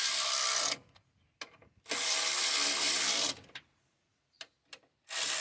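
A power tool driving in the 10 mm water pump bolts in three short runs, each with a steady motor whine and each a second or so long. Quiet gaps fall between the runs.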